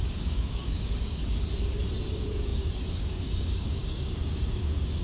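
Steady low rumble and hiss of outdoor background noise, with no distinct events.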